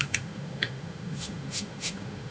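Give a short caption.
Hard plastic toy boat being handled and turned over in the hands.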